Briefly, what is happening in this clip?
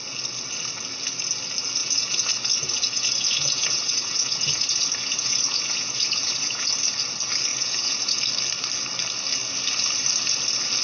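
Flour-dusted sardines sizzling as they shallow-fry in oil in a frying pan: a steady hiss full of fine crackles.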